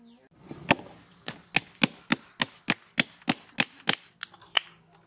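Hands slapping and pressing gulab jamun dough in a steel bowl: a regular run of sharp slaps, about three a second, starting about half a second in and stopping near the end.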